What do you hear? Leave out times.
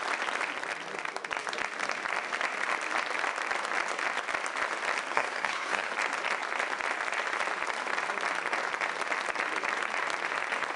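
Audience applauding.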